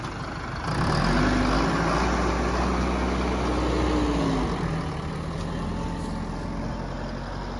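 Sonalika Tiger 65 tractor's common-rail diesel engine revving up about half a second in as the tractor moves off pulling a cultivator, then easing slightly near the middle and running steadily under load.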